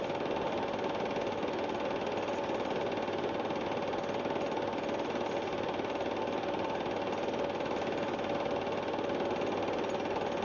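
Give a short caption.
Film projector running steadily, with a constant hum.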